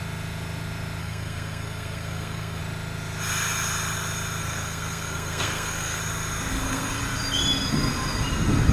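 New York subway train standing at a station platform with a steady low hum; a hiss starts about a third of the way in, with a click and faint high whines, and near the end a rumble and gusty wind noise build as the train starts to pull out.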